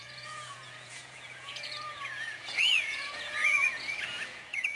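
Small birds chirping and twittering, loudest about three seconds in, over a steady low hum.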